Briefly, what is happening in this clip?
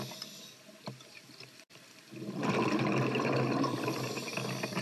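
Scuba diver breathing underwater through a regulator.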